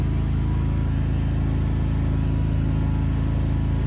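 15 kVA single-phase generator set's engine running steadily, started automatically by the ATS/AMF panel when mains power was cut and now carrying the load.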